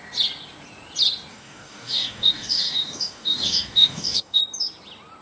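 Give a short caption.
Small garden songbirds chirping and twittering: a dense run of short, high calls.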